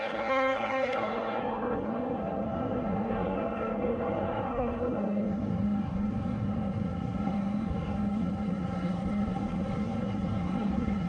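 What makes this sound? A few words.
train horn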